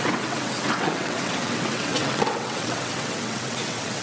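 Audience standing up from folding theatre seats: a steady rustling wash of clothing and movement, with a few soft seat knocks.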